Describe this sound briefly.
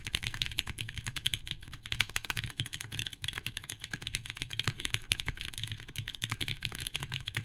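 Continuous typing on a full-size Carolina Mech Fossil mechanical keyboard with lubed Cherry MX Black linear switches, a carbon fibre plate and GMK ABS keycaps. It makes a dense, steady stream of keystrokes with no pauses.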